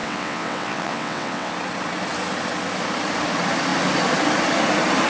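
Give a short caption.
Road traffic: a vehicle passing.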